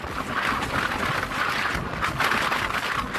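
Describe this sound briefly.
Wind buffeting the microphone with road noise from a moving vehicle, a loud rushing hiss that swells and fades in gusts.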